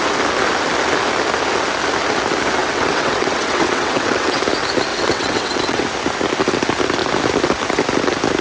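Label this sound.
rain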